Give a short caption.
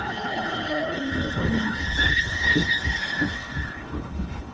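Mitsubishi GTO-VVVF inverter of a JR 209 series 1000-subseries electric train, heard from inside the car, whining in several tones that fall in pitch as the train slows.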